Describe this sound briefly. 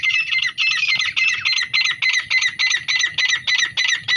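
Grey francolin calls, as played for hunting.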